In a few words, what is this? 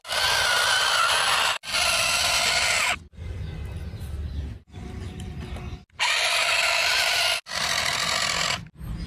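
toy motor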